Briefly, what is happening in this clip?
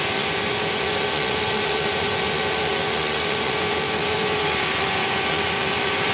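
Sawmill band saw and its electric drive motor running steadily: a continuous machine hum with several held tones.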